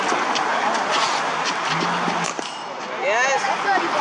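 A single sharp crack of a hard impact about two and a half seconds in, over a background of voices at an outdoor cricket net practice.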